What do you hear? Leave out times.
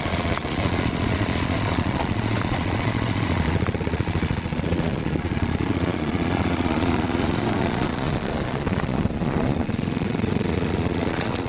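KTM 950 Adventure S's V-twin engine running under way, its pitch rising and falling as the rider accelerates and eases off.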